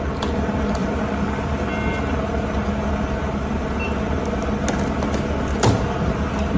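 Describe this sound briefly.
An engine running steadily at idle, a low droning rumble.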